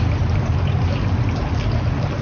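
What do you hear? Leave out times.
Steady rain falling on wet gravel and puddles, with many small drop ticks, and rainwater running from a roof downspout.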